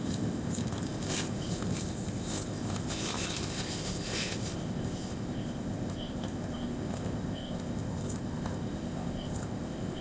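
Crispy deep-fried pork knuckle skin crackling as fingers tear pieces off, in a few sharp bursts during the first half. Short faint high chirps repeat through the second half over a steady low hum.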